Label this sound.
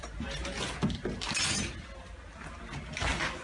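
footsteps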